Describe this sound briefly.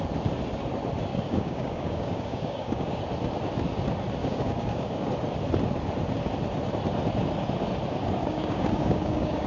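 Double-decker express train running at speed, heard at an open coach door.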